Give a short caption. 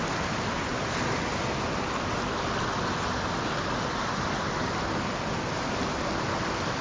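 Fast, silt-laden river running in rapids: a steady rush of turbulent water.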